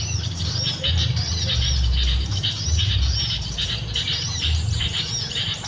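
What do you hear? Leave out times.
Small birds chirping rapidly and without pause, a lure recording of bird calls played from an MP3 player to draw wild birds down to the trap. A low, uneven rumble of wind on the microphone runs underneath.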